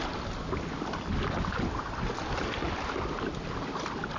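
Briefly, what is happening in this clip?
Wind buffeting the microphone over water sloshing and splashing around an ocean kayak.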